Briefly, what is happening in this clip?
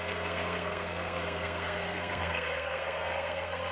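John Deere 7710 tractor's diesel engine running under load while the Veenhuis tipping trailer's body is raised to dump chopped corn silage, its pitch changing in steps several times.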